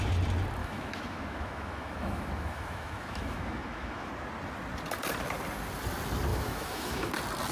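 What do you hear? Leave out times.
BMX bike riding skatepark ramps: tyres rolling with a low rumble, and several sharp knocks and clatters from the bike's wheels and frame on the ramps.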